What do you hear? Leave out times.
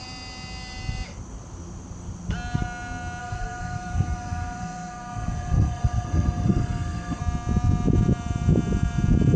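Hoist motor of an LGB MAN model overhead crane whining steadily as it lifts a barrel.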